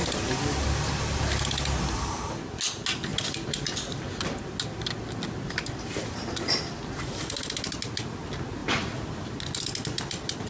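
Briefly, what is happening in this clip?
Ratchet wrench clicking in quick runs as the cylinder head bolts of a Toyota 1SZ engine are tightened during head installation, with pauses and light metal clinks of tools between the runs.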